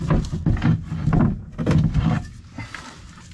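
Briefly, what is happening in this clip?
Irregular knocks and thuds of wooden framing lumber being handled and bumped into place.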